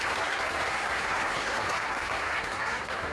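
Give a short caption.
Audience applauding steadily.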